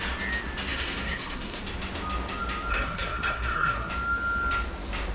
water drain action at Santralistanbul campus
playing a water drain during the new maps of time workshop